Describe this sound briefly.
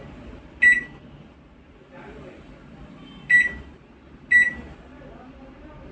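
Control panel of an LG microwave oven beeping at each key press: seven short, sharp beeps at uneven spacing, each press registered by the newly fitted touchpad. A faint steady hum sits between the beeps.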